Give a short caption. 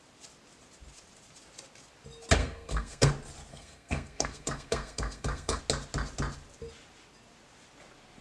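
Hands kneading a soft yeast dough of flour, milk, water and oil in a glass bowl.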